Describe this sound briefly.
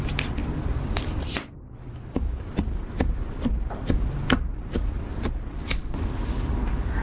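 Close-up handling of makeup tubes and pens over clear slime: scattered sharp clicks and taps over a low rumble.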